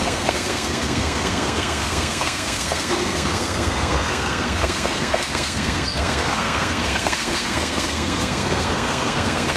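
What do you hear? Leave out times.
Long mixed freight train rolling past at close range: a steady, loud rumble and clatter of steel wheels on the rails as car after car goes by.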